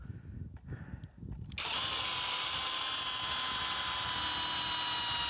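Cordless drill running at a steady speed, drilling a pilot hole through the outrigger mount's tube. It starts about two seconds in, after a few small handling clicks, and keeps a steady pitch.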